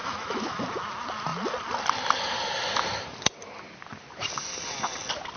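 Water and boat noises on a pond: light splashing and trickling with small knocks, rising twice into a rushing hiss, and one sharp click a little past halfway.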